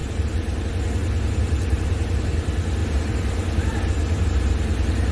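Steady low rumble with a faint, even hum over it: constant background noise of the hall and its sound system, with no distinct events.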